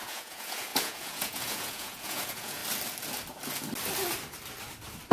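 Plastic mailer bag rustling and crinkling as it is torn open and a toy box is pulled out, with a sharp click about a second in and a loud knock near the end.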